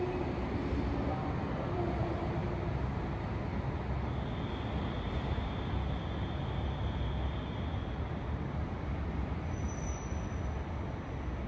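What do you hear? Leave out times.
Trains standing idle at a covered station platform: a steady low rumble with a few faint high tones here and there.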